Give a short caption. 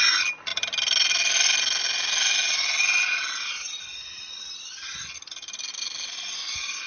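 Steel knife blade ground against a spinning grinding stone mounted on a bicycle.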